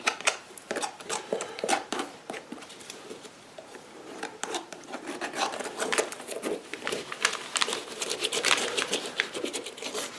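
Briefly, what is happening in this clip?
Wooden tongue depressor smearing and scraping contact cement over a boot's rubber sole: a run of short, irregular scratchy strokes, with the rustle of the boot being turned in gloved hands.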